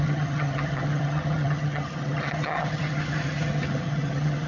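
Jeep Wrangler's engine running at low, steady revs as it crawls slowly over rocks and mud, with a few short knocks and a louder crunch about two and a half seconds in.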